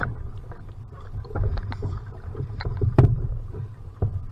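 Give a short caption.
Wind buffeting the microphone in gusts of low rumble over the strokes of a single-blade paddle in choppy water on a va'a outrigger canoe.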